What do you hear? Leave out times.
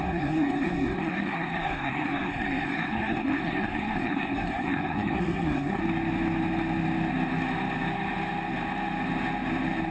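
Vintage open-cockpit race car's engine running hard at racing speed, heard from inside the cockpit with wind rush; the engine note rises and falls as it goes.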